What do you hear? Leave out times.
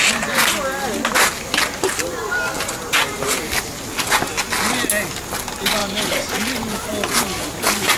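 Distant voices of players and coaches calling out across an open ball field, with scattered sharp clicks and knocks at irregular moments.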